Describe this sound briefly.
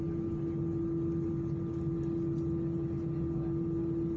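Steady drone inside an Airbus A319 cabin while the airliner taxis with its jet engines at idle: a constant humming tone over a low rumble.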